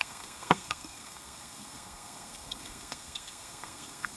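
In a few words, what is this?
horse hooves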